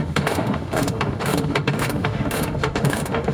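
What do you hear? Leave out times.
Hand socket ratchet clicking as it backs out the bolts holding the rear seatbelt and seat-back latch loops.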